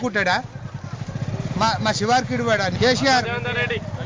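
A man speaking, with an engine running steadily close by underneath, its rapid even pulses filling the gaps between his words.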